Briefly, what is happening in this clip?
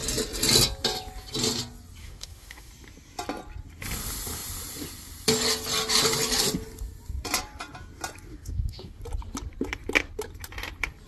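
Kitchen handling sounds from cooking: scattered clinks and knocks of pots, dishes and utensils.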